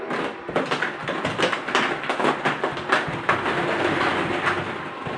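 Hollow plastic ball-pit balls being thrown and clattering down onto a wooden floor and against one another, as a quick, irregular run of light clicks and taps.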